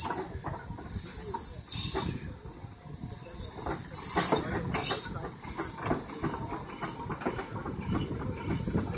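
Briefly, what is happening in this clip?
Steam traction engines running.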